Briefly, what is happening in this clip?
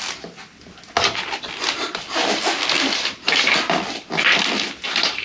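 Steel tire lever prying the bead of a 10-inch tubeless scooter tire up on its rim: scattered clicks, scrapes and a few sharper knocks of metal against the rim and rubber while the bead is worked into place to seal.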